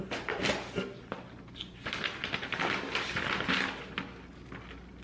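A package being unwrapped by hand: packaging and a cardboard box rustling and crinkling, with scattered clicks and taps from handling, busiest in the middle and dying away near the end.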